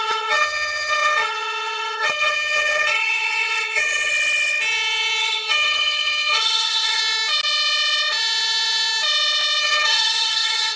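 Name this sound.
siren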